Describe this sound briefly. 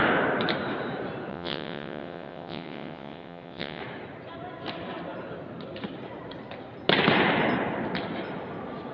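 Ceremonial guards' boots stamping and marching on a marble floor under a high stone dome.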